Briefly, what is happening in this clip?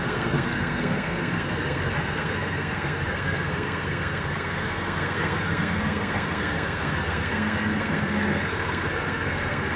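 Heavy diesel engines of a Cat 320B crawler excavator and a crawler bulldozer running as they dig and push mud.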